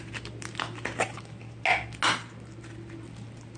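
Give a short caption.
Hands working slime out of small plastic slime tubs: irregular crinkling, clicking and crackling of the thin plastic containers being opened, pressed and squeezed, mixed with sticky slime squishing, with a few louder sharp snaps.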